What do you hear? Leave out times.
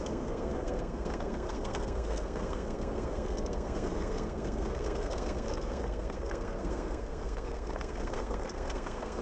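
Steady rumble of a Jeep driving on a gravel road, heard from inside the cabin.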